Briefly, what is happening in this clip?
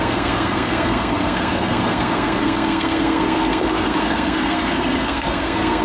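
A steady machine hum, like a motor or engine running, with a wavering tone that comes and goes and a few faint clicks.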